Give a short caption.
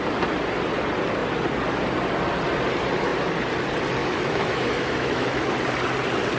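Indoor fountain's many small water jets splashing, a steady rush of falling water.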